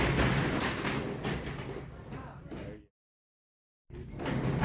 Sound effects > Vehicles
A semi-truck trailer unlatching, sliding open and close with latch.